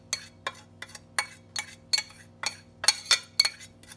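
Metal spoon clinking and scraping against a small saucepan in quick, even taps, about three a second, as the last of the hot caramel is scraped out into a metal bundt pan.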